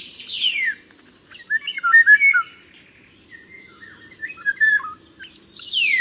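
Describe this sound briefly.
Birds singing.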